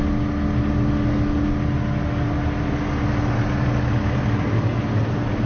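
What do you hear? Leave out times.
ASV RT-40 compact track loader's diesel engine running steadily, heard close from the operator's cab.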